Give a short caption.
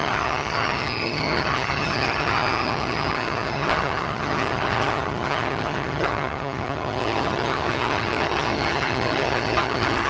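Big Thunder Mountain Railroad mine-train roller coaster running on its track, with a steady rattle and clatter from the train.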